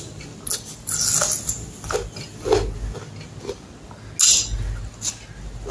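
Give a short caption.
Close-up eating sounds of a person eating rice and curry with her fingers: wet chewing, mouth clicks and lip smacks.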